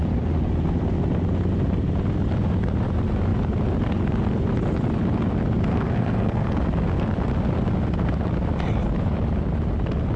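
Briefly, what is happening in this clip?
Cruiser motorcycle engine running steadily at road speed while riding, with wind rushing over the microphone.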